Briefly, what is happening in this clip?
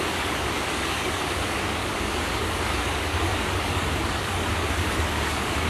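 Two-stream waterfall pouring over a lava ledge and splashing into its plunge pool: a steady, unbroken rush of falling water.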